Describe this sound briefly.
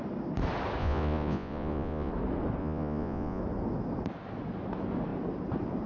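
A 200 mm aerial firework shell fired from a mortar tube and bursting, with the audio slowed down.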